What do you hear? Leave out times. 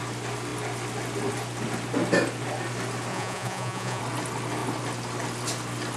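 Reef aquarium's water circulation running: steady bubbling and trickling water over a low, steady pump hum.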